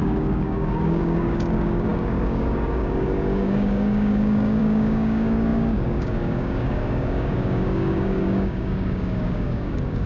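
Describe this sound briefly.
Car engine and road noise heard from inside the cabin at track speed, the engine note stepping up and down with gear changes and rising under acceleration.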